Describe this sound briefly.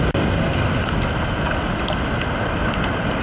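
Wind on the microphone over ocean water and breaking surf: a steady rushing noise.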